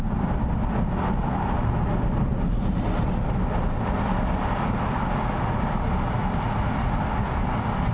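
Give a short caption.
Road traffic noise: a steady wash of passing vehicles, with a low rumble.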